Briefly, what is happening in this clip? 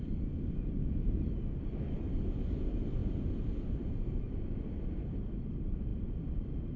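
Wind buffeting the microphone of an action camera in flight under a tandem paraglider: a steady low rumble.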